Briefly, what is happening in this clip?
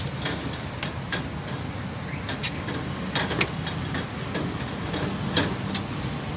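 Street background noise: a steady low hum like traffic or an engine, with scattered light clicks and taps.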